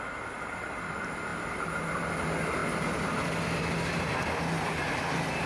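V/Line VLocity diesel multiple unit running through the station: a steady diesel engine drone under wheel-on-rail noise, growing louder to a peak about three and a half seconds in as the train passes close by.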